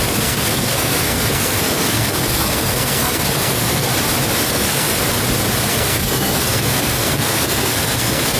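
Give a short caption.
Steady rush of falling water from Tiger Falls, an even noise without break.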